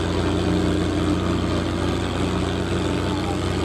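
Tractor's diesel engine running steadily, a continuous low drone with no change in pitch.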